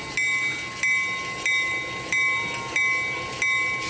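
Locomotive bell on an EMD diesel switcher ringing steadily, struck about one and a half times a second.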